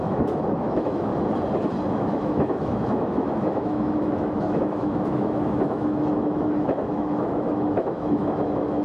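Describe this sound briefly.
KiHa 100 diesel railcar running along the line, heard from inside the cab: a steady engine drone under dense running noise, with wheels clattering over rail joints.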